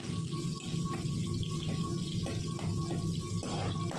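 Food frying in hot oil in a kadai, a steady sizzle, with a few scrapes of a metal spatula as it is stirred.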